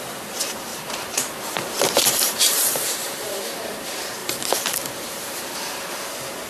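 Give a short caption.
Trading cards being handled and set down on a wooden table.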